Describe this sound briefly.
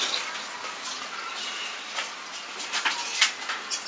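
Light taps, clicks and scrapes of a pen, wooden gauge pieces and a metal rule being handled on a wooden workbench, irregular.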